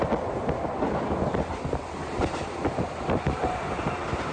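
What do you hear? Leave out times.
Diesel train running along the line, heard from inside the carriage. A low engine hum comes first.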